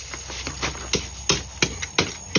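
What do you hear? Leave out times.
A wooden stick striking packed earth.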